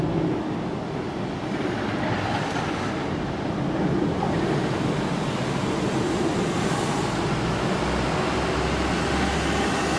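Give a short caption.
Steady rumble of vehicle traffic.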